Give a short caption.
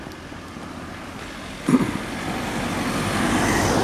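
A car driving past.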